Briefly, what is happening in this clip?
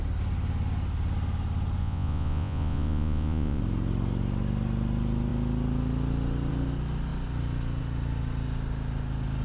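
Harley-Davidson Road Glide's V-twin engine under way on a climbing road.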